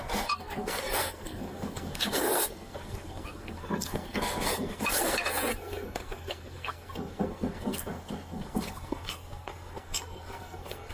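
Close-up eating sounds: glass noodles slurped and chewed, with a couple of longer slurps, and chopsticks clicking against a glass bowl. A steady low hum sits underneath.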